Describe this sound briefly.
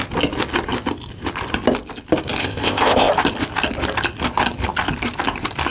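Close-miked eating: steady chewing with crisp crunching bites of fried Korean snacks such as gimmari and soft tteokbokki rice cakes, with several louder bites or slurps at intervals.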